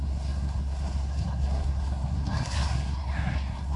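Perkins diesel engine of a 1970s canal cruiser running steadily at idle, a low continuous rumble.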